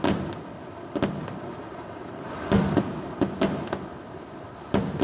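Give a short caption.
Fireworks display: a running barrage of firecracker bangs and explosions, coming in irregular clusters of quick cracks.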